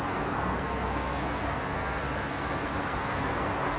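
Steady outdoor city noise: an even rush of distant traffic.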